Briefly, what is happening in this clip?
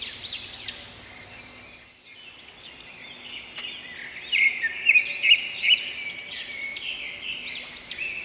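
Birds chirping in repeated bouts of quick, high notes, with quieter gaps between bouts.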